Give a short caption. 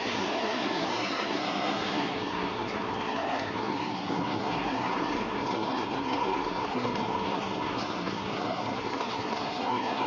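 Continuous peanut fryer machinery.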